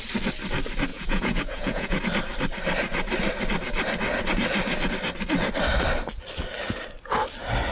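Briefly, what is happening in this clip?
Small saw blade of a Mikov Stovka pocket knife sawing by hand through a green wood branch, in runs of quick rasping back-and-forth strokes with short pauses; the blade keeps snagging in the damp wood. Two sharp knocks stand out.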